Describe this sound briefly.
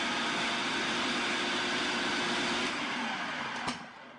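Food processor motor running steadily at full speed, chopping onion, bell pepper and celery.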